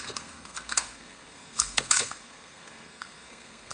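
Flat-blade screwdriver prying at the plastic snap clips of an in-wall dimmer's housing, giving sharp plastic clicks: a loud one at the start, a few around one and two seconds in, and fainter ticks later.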